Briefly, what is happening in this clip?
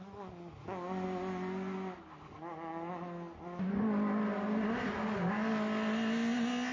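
Peugeot 106 S16 rally cars' 16-valve four-cylinder engines at high revs through several passes, each note climbing through the gears and dropping sharply at every upshift or lift. Tyre squeal comes in at times.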